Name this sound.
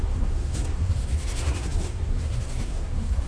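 rushing noise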